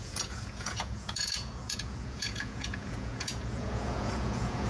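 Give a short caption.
Spanner work on the mounting bolts after the drive belt has been tensioned: irregular sharp metal clicks and clinks as the wrench and bolts are worked.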